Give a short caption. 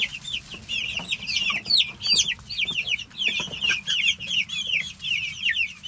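A flock of young chicks peeping without pause, many short high peeps overlapping, with a few scattered knocks.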